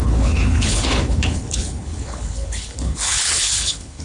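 A knife cutting into the side of a sponge cake: a few short scraping strokes, then a longer, louder scrape near the end.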